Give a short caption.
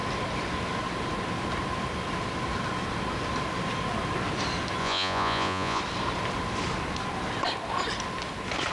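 Tennis rally on an indoor court.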